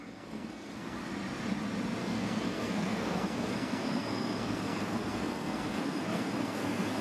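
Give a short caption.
Vintage diesel rail motor giving a short horn blast.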